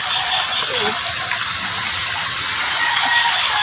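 Running water from a creek, a steady faint hiss.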